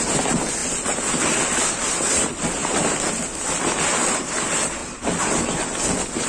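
Nylon shell fabric of a goose-down sleeping bag rustling and swishing in irregular swells as it is stuffed by hand into its compression sack.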